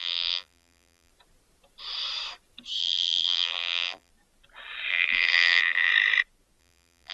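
Barn owl giving about five harsh, hissing screech calls, each half a second to a second and a half long, the longest one in the middle.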